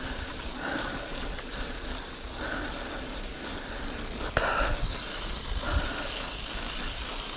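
Mountain bike riding up a rough, stony trail: steady tyre and rattle noise with a low rumble, and a sharp knock about four and a half seconds in.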